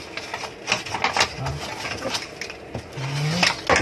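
Wrapping paper crinkling and rustling in short crackles as it is folded and pressed around a small box, with a few sharp taps near the end.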